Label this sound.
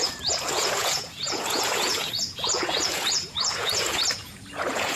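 footsteps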